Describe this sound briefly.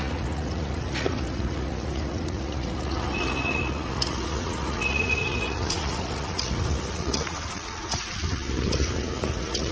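A metal spatula clicking and scraping against a large iron wok as chopped onions and peppers are stir-fried, over a steady low rumble.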